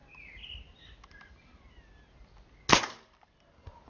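Air rifle firing a single pellet about three seconds in: one sharp crack with a brief ring after it.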